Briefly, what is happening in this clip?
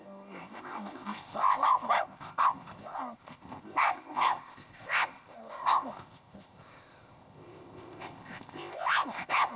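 Small dogs barking while they play, in several short runs of sharp barks with a lull between.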